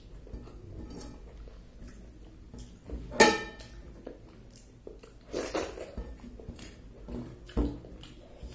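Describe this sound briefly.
Eating by hand from a plate of rice and dal: soft squelching as fingers mix the rice on the plate, chewing, and scattered small clicks.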